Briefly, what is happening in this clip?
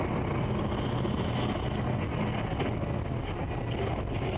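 Steady engine and road noise of a car driving.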